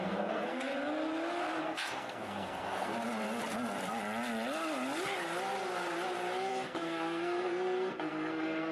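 Porsche 911 GT3 rally car's flat-six engine accelerating through a chicane. Its revs climb, rise and fall quickly several times through gear changes and lifts, then hold nearly steady as the car pulls away.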